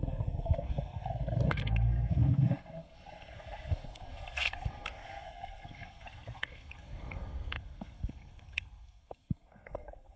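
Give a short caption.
Water moving around an underwater camera.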